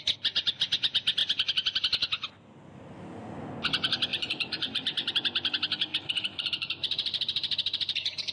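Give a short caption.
Sparrows giving a rapid, dense string of harsh chirps: the agitated chatter of fighting sparrows.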